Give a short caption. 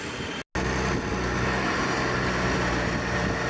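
Case IH Magnum tractor's diesel engine running as it drives past pulling a loaded trailer, with tyre noise on gravel.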